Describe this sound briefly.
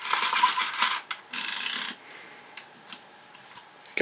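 Rolleiflex Old Standard's film advance being wound in short turns, dragging the paper backing of 120 roll film across the camera's metal film track.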